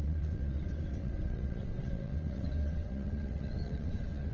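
Steady low rumble of a running vehicle, with a faint steady high tone over it.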